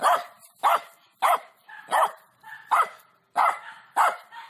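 A small grey dog barking: about eight short, sharp barks at an even pace, roughly one every two-thirds of a second.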